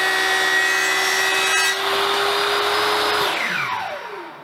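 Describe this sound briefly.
Table saw running with its blade in a cut through wood, a steady motor whine.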